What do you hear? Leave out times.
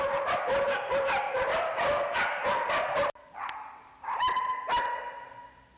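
Dogs barking and yipping in rapid, loud volleys, with short lulls between runs.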